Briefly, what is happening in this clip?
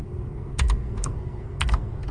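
Typing on a computer keyboard.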